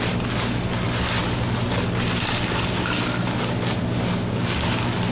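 Hands tossing fresh salad leaves and herbs in an earthenware bowl: irregular rustling as handfuls of greens are lifted and dropped, over a faint steady hum.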